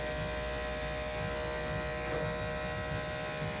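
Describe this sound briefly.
Electric dog grooming clippers fitted with a #40 blade, running with a steady buzz while trimming close around a Yorkshire terrier's feet.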